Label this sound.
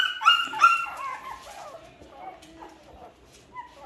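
puppy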